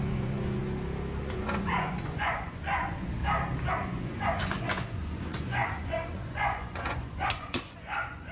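A dog barking over and over, about two barks a second, starting about one and a half seconds in. Underneath is the low, steady running of a Honda XR200 motorcycle's single-cylinder engine.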